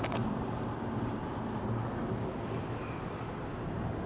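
Steady road and wind noise inside a moving car's cabin, a continuous low rumble, with a brief click under half a second in.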